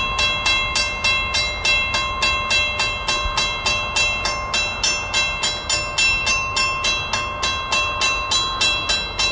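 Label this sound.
crossing bell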